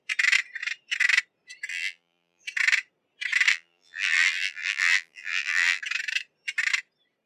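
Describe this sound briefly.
Lesser noddy calling.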